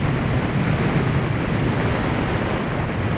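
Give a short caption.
Steady rush of wind on the microphone over the drone of a motorcycle riding at road speed.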